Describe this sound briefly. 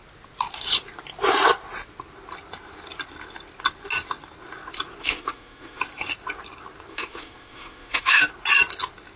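A person chewing kupat lengko, rice cake and tofu in peanut sauce, close to the microphone.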